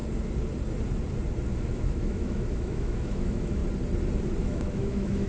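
Iveco truck cruising on a motorway, heard from inside the cab: a steady low rumble of engine and road noise.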